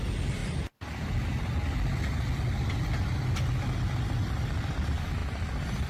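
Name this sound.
rumble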